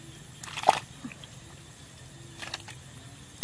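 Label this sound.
water splashing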